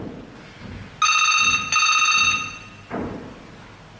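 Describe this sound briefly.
White corded desk telephone ringing in a double-ring pattern.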